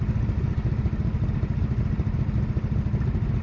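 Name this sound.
go-kart engine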